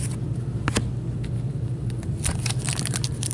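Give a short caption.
Foil wrapper of a 2015-16 Upper Deck MVP hockey card pack crinkling and tearing as it is opened.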